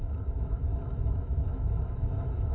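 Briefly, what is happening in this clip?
Steady low rumble of wind buffeting a handlebar-mounted GoPro and road vibration as a road bike rolls along at speed.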